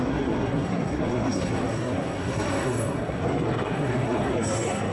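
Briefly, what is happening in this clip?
Freight train of autorack cars rolling past: a steady rumble and clatter of steel wheels on rail.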